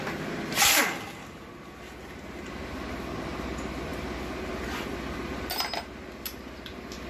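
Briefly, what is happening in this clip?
Cordless drill/driver run in short bursts to back out bolts on an automatic transmission case. Its motor whines down in pitch each time the trigger is let go.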